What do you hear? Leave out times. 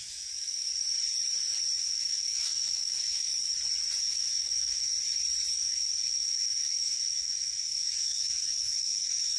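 Crickets singing at night.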